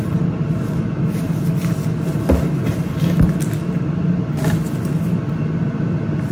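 A belt being handled, with a few small clicks and knocks, including one about two and a half seconds in and a sharper one about three and a half seconds in, as the strap is unrolled and the metal buckle turned over. Under it runs a steady low hum.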